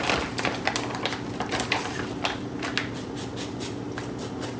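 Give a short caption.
Plastic wrap crinkling and a knife scraping over raw salmon skin as the fillets are checked for scales.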